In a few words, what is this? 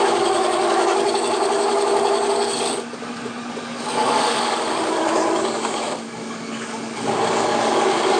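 lathe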